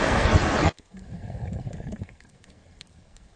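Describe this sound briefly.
Muffled underwater sound from a camera housing.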